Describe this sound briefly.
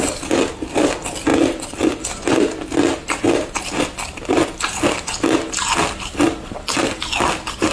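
Thin, clear pieces of ice being bitten and crunched between the teeth.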